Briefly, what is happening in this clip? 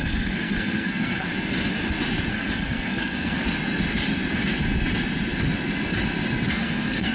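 Freight train of open gondola wagons rolling past.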